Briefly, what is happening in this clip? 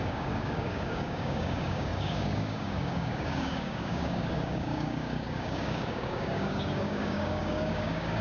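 City street traffic: vehicle engines running and passing.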